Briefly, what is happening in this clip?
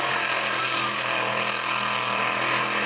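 Off-road mud-bog truck's engine held at high revs as the truck plows through a water-filled mud pit, with a steady hiss of spray over the engine.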